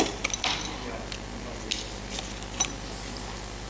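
Sharp clicks and light knocks of hardware being handled: a laptop and a USB-connected drive being plugged in and operated. There is a cluster in the first second, the sharpest about two-thirds of a second in, then single clicks about two and three seconds in, over a faint steady hum.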